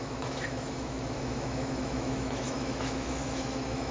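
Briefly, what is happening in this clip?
Steady machine hum with a constant low tone, typical of kitchen refrigeration or air conditioning. Over it come a few short scrapes and knocks of a spatula working gelato in a stainless steel pan.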